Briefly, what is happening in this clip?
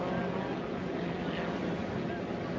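2.5-litre stock racing hydroplanes running flat out, a continuous engine drone whose pitch slowly rises and falls as the boats race around the course.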